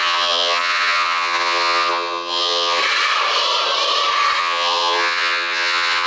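A large group of young schoolchildren shouting together in unison in a school gymnasium. It comes as two long calls, with a short break about two seconds in.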